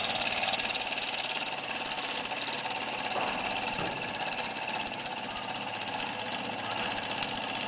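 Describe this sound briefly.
Small model steam engine running fast, a steady rapid beat with hiss.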